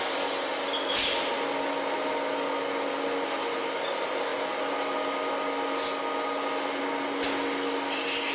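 Pellet bag packing machine line running: a steady mechanical noise with a constant hum, broken by two sharp clacks, about a second in and again near the end.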